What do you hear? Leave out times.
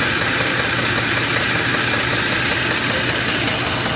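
Ford 5.4L three-valve Triton V8 idling hot, running steadily with the knock of a faulty cam phaser, a fault most common on the right-hand bank. Heard from underneath near the transmission, where the knock carries down the pipe toward the torque converter.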